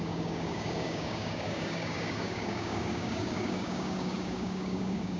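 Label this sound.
fire truck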